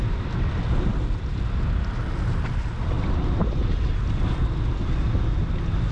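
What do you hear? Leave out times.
Wind rushing over the microphone of a camera riding on a moving bicycle: a steady low rumble with a few faint clicks and rattles.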